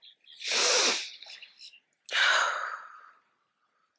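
A woman's deep breath in, then a sudden breath blown out that fades over about a second.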